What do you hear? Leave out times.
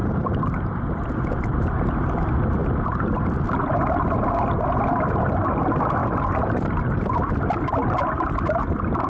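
Underwater sound in a swimming pool, heard through a submerged camera: a steady, muffled churning and gurgling of water from a swimmer's front-crawl strokes and kicks.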